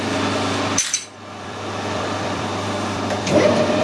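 A sharp click about a second in, then a metal lathe's motor and gearbox start running, with a steady whine setting in about three and a half seconds in.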